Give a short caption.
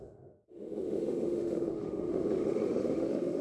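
Radio-controlled dump truck's small electric motors and gearing whining steadily with a fast pulsing ripple.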